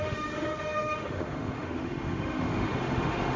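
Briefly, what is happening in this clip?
Vehicle horns honking in a convoy of farm tractors.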